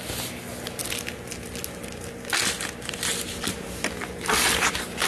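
Plastic packaging rustling and crinkling as it is handled, with two sharp knocks about two and a half and three and a half seconds in, and denser rustling near the end.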